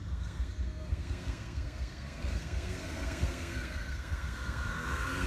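Paramotor engine and propeller running as the pilot comes in to land, under a heavy low rumble. A whine rises for about a second and a half and stops a little before the end.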